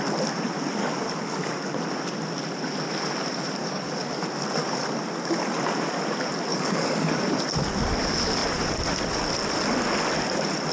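Whitewater rapid rushing around a kayak, with paddle strokes splashing in the water. A low rumble comes in for a second or two about eight seconds in.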